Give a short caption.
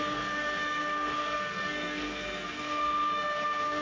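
ATC CNC wood router at work: the spindle runs with a steady whine of several tones over a continuous rushing noise while the gantry moves the head across the sheet.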